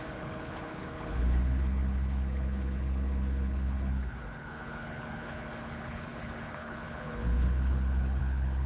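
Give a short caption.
On-site concrete batching and mixing machinery running steadily.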